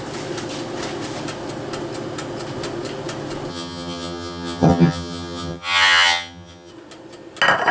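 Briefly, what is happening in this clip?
Kitchen clatter of dishes and cutlery handled at a counter while preparing toast: scattered knocks and clinks.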